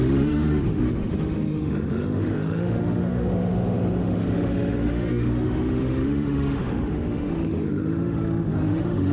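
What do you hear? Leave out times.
Off-road race engine heard from on board, revving continuously and rising and falling in pitch as the throttle is worked through the course, with a rough rushing noise over it.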